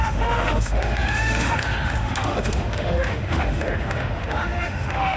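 Several voices shouting and calling across a touch football field, overlapping one another, over a steady low rumble.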